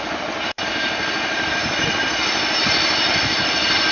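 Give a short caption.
Distant diesel locomotive of an approaching express train.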